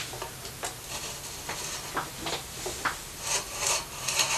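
A string of short scrapes and rubs as the thin stainless steel cooking tray and its silicone end cap are worked into the glass tube of a GoSun Sport solar stove.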